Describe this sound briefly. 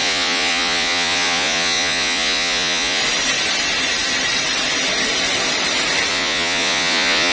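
Log band saw running steadily as its blade rips lengthwise through an old teak log on the sawmill carriage.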